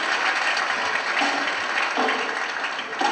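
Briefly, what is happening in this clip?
Audience applauding.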